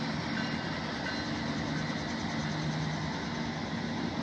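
CSX diesel locomotives passing, a steady low engine hum over the continuous noise of wheels rolling on the rails.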